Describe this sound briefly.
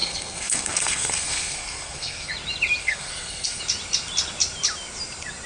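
A songbird singing a run of quick, high warbling and chirping phrases.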